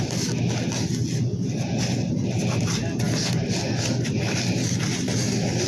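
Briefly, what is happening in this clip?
Light rustling and scraping of food being handled: chopped onion moved about on a plate by hand and with a small utensil.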